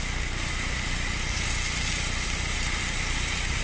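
Steaks with green peppers and onions sizzling on a ridged cast iron grill pan, a steady hiss of frying.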